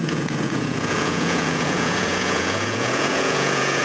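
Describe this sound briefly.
Toyota Land Cruiser 80's engine under load climbing a steep mud hill, the revs rising and falling several times as the driver works the throttle.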